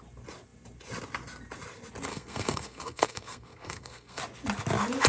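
Double-sided tape being pulled off its roll and torn, with paper rustling and small ticks as it is handled. It starts faintly about half a second in and gets louder.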